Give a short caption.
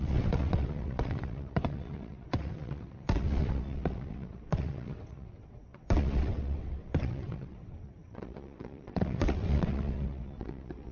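Aerial firework shells bursting in a rapid barrage at close range.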